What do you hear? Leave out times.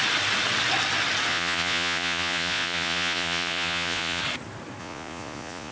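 Chicken and red gravy sizzling in hot ghee in a kadhai.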